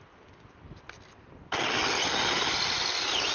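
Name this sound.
chainsaw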